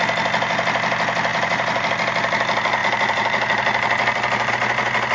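Homemade Stirling engine built from drink and food cans, running fast on alcohol-lamp heat: a rapid, even mechanical clatter with a steady high whine.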